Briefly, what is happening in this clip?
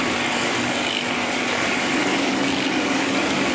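Newlong automatic bag-sewing machine running at speed, its sewing head stitching continuously: a steady, even mechanical whir with a constant hum underneath.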